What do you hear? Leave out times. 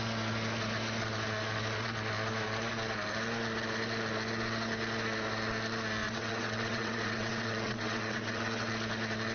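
Blade edger (a trimmer fitted with an edging blade) running steadily while cutting the grass edge along a curb and sidewalk, a constant machine drone over a broad hiss with no letup.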